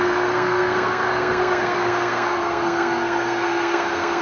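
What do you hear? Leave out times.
Ridgid wet/dry shop vacuum switched on abruptly and running with a steady hum, its hose sucking at a clogged toilet bowl.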